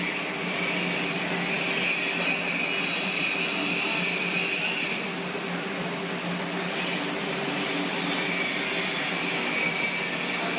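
Steady machinery drone with a low hum and a high whine that swells and fades slightly.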